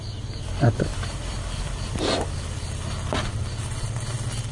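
Crickets chirping steadily and faintly. A soft scrape comes about two seconds in, then one sharp click about a second later, from the charcoal grill's wire mesh being worked.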